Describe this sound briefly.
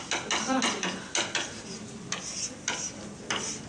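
Chalk tapping and scraping on a blackboard while writing.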